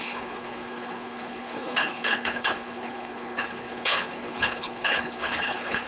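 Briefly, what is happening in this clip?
Kitchenware clattering on a stovetop: a spatula and spoon knocking against a ceramic bowl and a metal oil sprayer being handled. It comes as a string of clinks and knocks.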